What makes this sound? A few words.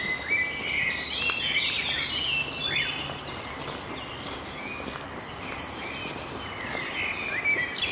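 bird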